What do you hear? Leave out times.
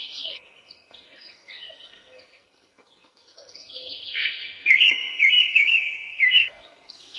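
Birdsong.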